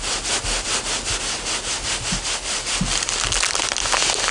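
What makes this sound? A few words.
roasting fork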